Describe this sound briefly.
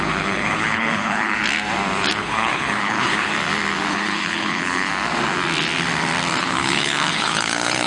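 MX1-class motocross bikes racing on a dirt track, their engines revving up and falling back again and again through turns and jumps.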